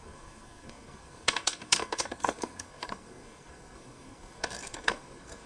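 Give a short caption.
Hand socket ratchet clicking in quick runs as the 10 mm bolts holding the outboard's covers are turned out. There are several bursts of rapid clicks with short pauses between them.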